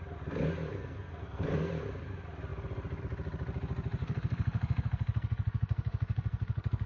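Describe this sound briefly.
KTM 690 Duke R's single-cylinder LC4 engine running, with its exhaust baffle fitted. It idles.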